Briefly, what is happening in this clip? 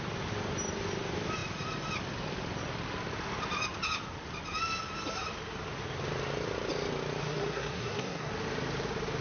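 Street traffic of cars and motorbikes running past.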